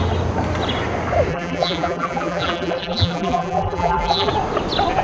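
Farmyard ambience: small birds chirping in short repeated calls, with hens clucking now and then in the second half.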